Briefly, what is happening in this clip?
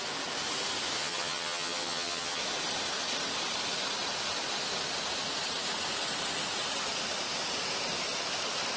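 Waterfall pouring into a rocky pool: a steady, loud rush of water.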